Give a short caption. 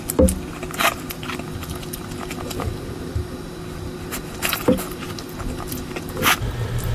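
Close-miked eating of cheese-covered tteokbokki: soft chewing with scattered sharp clicks and taps.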